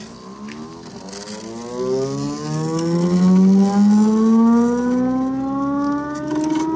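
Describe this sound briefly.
NEMA 17 stepper motor driving a 3D-printed herringbone gear winch that winds a chicken coop ramp's cable. Its whine.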